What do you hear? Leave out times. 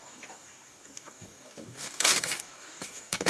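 Gear being handled and set down in a small boat: scattered knocks and clatters.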